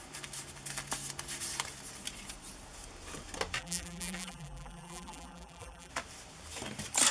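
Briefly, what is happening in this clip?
Light rustling and soft taps of paper and card being handled on a cutting mat, over a steady low hum.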